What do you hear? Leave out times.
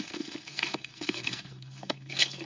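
A plastic bag crinkling and a cardboard box rustling as a hand-pump sink tap is unpacked, with sharp crackles throughout.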